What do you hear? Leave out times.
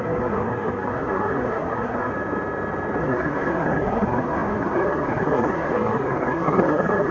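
Helicopter turbine and rotors running on the ground.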